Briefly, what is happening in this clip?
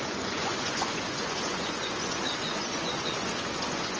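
River water flowing steadily past the bank, an even rushing sound.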